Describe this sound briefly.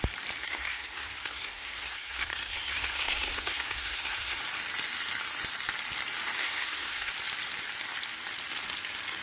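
Pork belly sizzling in a clay pot as it is stirred with chopsticks: a steady frying hiss, with a couple of light taps.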